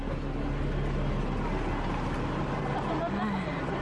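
A bus engine running steadily close by, a constant low hum, with faint voices in the background.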